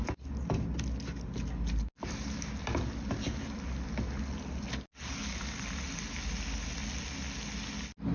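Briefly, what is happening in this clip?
Ground beef and onions frying in a frying pan: a steady sizzle with the scrape and clack of a spatula stirring and breaking up the meat.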